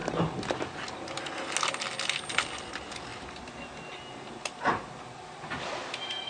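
Cabin of a Meitetsu 2000 series μSKY train running at speed: a quiet running hiss with scattered clicks and rattles from the wheels and car body. Near the end, a level-crossing bell starts ringing and grows louder.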